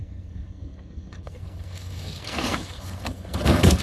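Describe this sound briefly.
Small boat's two-stroke outboard motor running with a steady low drone, with a few brief louder rushes of noise.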